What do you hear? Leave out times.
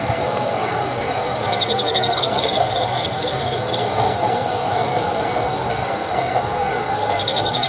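Insects calling in a rice field.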